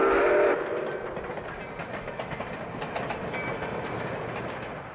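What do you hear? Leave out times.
Steam whistle of Soo Line 2719, a 4-6-2 Pacific steam locomotive, blowing a chord of several notes.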